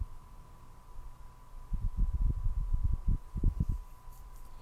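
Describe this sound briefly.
Soft, irregular low thumps and rumbles of a hand and paintbrush working on a canvas laid flat on a table.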